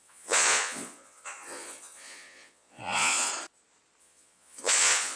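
Two golf shots with an iron off a hitting mat into a practice net: each is a sharp strike with a short decaying tail, the first about half a second in and the second near the end. A short breathy sound comes between them.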